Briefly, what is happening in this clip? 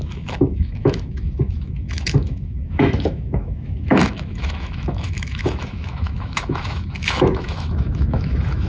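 Kitchen knife cutting red onion on a cutting board: irregular knocks and scrapes.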